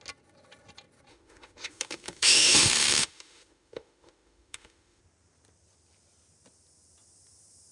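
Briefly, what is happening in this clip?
Light metallic clinks of tools on the wheel loader's hub.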